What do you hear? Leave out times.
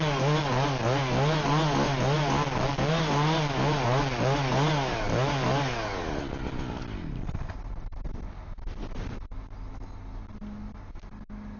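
Petrol chainsaw cutting into a dead horse chestnut limb at full throttle, its pitch wavering under load.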